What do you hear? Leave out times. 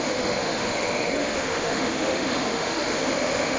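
Dyson DC25 bagless upright vacuum cleaner running steadily while it is pushed back and forth over a rug.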